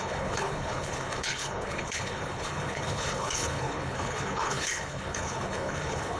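Metal ladle stirring chicken pieces, tomatoes and onions in a large wok, knocking against the pan about six times at uneven intervals with a soft scraping between.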